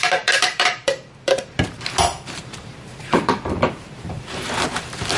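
Quick sharp knocks and clicks of a spoon tapping and scraping the last blended chili seasoning out of a plastic blender jar over a stainless steel tray, then softer wet rustling as hands begin working the seasoning into the cabbage leaves near the end.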